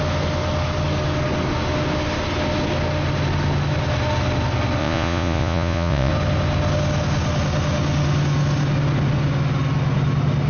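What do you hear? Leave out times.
Diesel train's engine running steadily while standing at a station platform.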